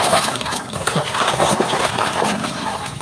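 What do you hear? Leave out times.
A hand sloshing and swishing through muddy water in a metal basin, scrubbing a toy car, with many small splashes.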